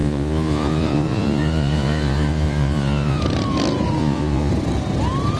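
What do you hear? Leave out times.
Parade vehicles give a steady low rumble, with short rising and falling siren whoops now and then.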